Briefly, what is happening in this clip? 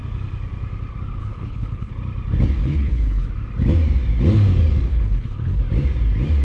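Triumph Sprint ST 955 three-cylinder motorcycle engine at low throttle in slow traffic.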